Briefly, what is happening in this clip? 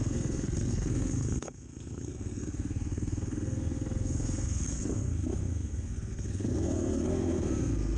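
Chinese enduro motorcycle engine running under way, its revs rising and falling as it is ridden.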